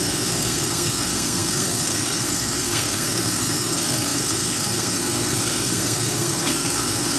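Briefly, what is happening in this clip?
Kitchen sink tap running in a steady stream while hands are washed under it.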